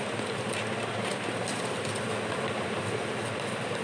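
Cardboard packaging of a camera box being handled, giving scattered light clicks and taps over a steady rushing background noise.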